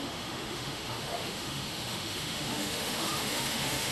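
N-gauge model train running on the layout track: a steady rattling hiss of wheels on rail with motor hum, growing slightly louder toward the end.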